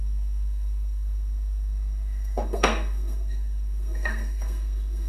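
Two halved wooden pieces of a corner halving joint knocking against each other and the wooden workbench as they are taken apart and set down: a few short clatters about two and a half to three seconds in, and one more knock a little after four seconds. A steady low hum runs underneath.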